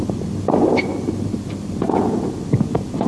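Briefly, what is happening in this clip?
Tennis rally.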